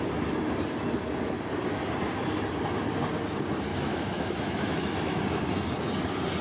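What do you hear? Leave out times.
Freight train of covered hoppers and tank cars rolling past: a steady rumble and clatter of steel wheels on the rails.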